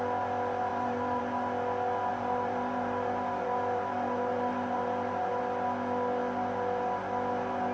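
Industrial compressors running steadily: a loud, constant machine hum with several steady tones that pulse slightly.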